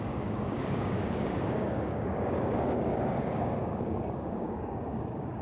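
A vehicle passing: a steady rushing noise that swells to its loudest about two and a half seconds in and then slowly fades.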